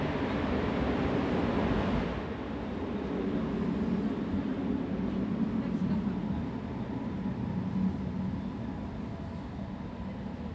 Altstadt-Nord, Köln, Deutschland - Köln Hauptbahnhof / Cologne Central Station
Geräusche aus dem Kölner Hauptbahnhof, Gleis 10. / Noise from the Cologne main train station, railway 10.